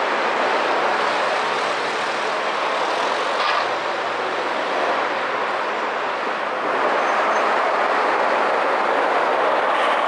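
City traffic heard from a car driving along a busy avenue: a steady rush of engines and tyres. There is a sharp click about three seconds in, and the traffic grows louder over the last few seconds.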